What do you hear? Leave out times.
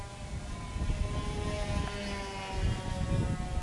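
Twin brushless motors and three-blade propellers of a radio-controlled ATR 72-600 model plane flying overhead.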